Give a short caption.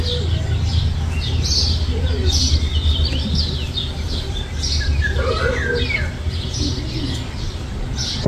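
Small birds chirping over a steady, pulsing high insect call, with several sharp clinks and knocks scattered through, the loudest of them short and ringing.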